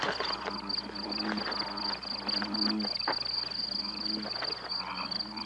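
An insect trills steadily in a high, fast pulse. Under it come low drawn-out frog croaks and the rustle and snap of people moving through undergrowth.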